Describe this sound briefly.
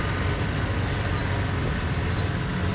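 A small vehicle's motor running steadily while it is driven along, heard as a constant low rumble with a thin steady whine above it.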